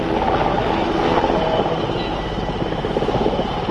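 NH90 twin-engine military helicopter flying close by: a rapid, even beat of the main rotor blades with a steady turbine whine above it.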